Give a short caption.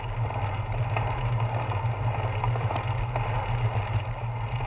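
Bicycle ride heard from a handlebar-mounted GoPro Hero 4: wind buffeting the camera and tyres rolling on pavement make a steady, loud low rumble.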